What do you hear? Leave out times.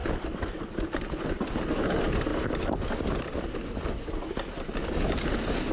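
Mountain bike clattering continuously down a rough, muddy, stony trail, heard close up from the rider's own bike: tyres over stones and roots with a rapid rattle of the chain and frame.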